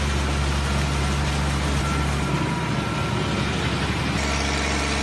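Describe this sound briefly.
Diesel engine of a trailer-mounted centrifugal pump set running steadily with a deep, even hum, while water pours out of the large discharge pipe in a rushing, splashing stream.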